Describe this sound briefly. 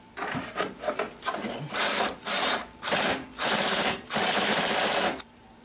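Cordless 18-volt drill-driver driving bolts back in as the air-intake housing is reassembled.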